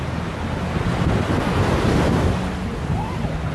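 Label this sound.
ocean waves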